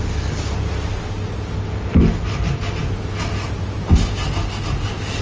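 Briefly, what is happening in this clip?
Cloth rubbing over a solid-wood table leg, working beeswax cream into the wood, with three short knocks against the wood.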